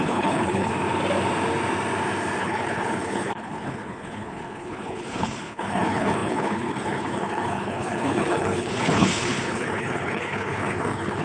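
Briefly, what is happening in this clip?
Sumitomo hydraulic excavator's diesel engine running steadily under load while it pushes over and works an oil palm tree, with occasional sharp cracks and thuds from the trunk and roots.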